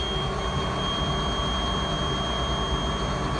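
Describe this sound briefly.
Diesel engine of a RoGator RG1300 self-propelled sprayer idling steadily.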